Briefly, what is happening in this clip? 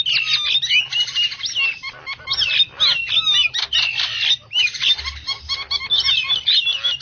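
Javan mynas chattering noisily, many harsh squawks, clicks and whistled calls overlapping without a break. This is a myna lure-call recording.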